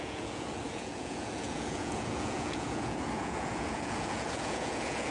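Steady rushing of sea surf on a rocky shore, with wind buffeting the microphone.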